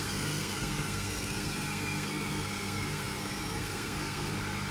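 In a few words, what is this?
machine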